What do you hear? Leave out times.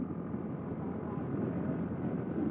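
Steady engine and road noise of a vehicle driving along a paved highway.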